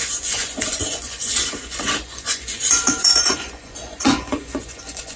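Metal parts clinking, tapping and scraping as a round lantern part is worked in a small bench vise, with one sharp metallic knock about four seconds in.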